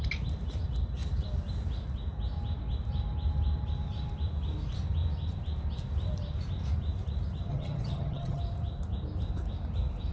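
A high-pitched chirping, even and unbroken at about five chirps a second, over a steady low rumble.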